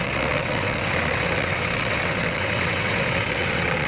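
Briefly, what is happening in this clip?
Swaraj 855 tractor's three-cylinder diesel engine running steadily.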